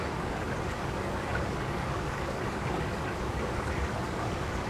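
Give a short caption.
Steady rain falling, an even hiss with scattered individual drops ticking through it.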